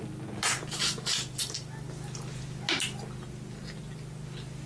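Snow crab leg shells cracking and snapping as they are broken apart by hand: a few crackles in the first two seconds, then one sharp crack about three seconds in. A steady low hum runs underneath.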